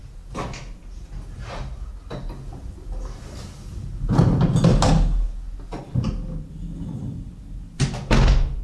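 Footsteps and a rolling suitcase being moved, a door opening about midway, then the door shut with two sharp knocks near the end.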